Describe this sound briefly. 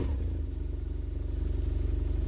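BMW R1200GS boxer-twin engine cold-started at about 2.5 °C after winter storage.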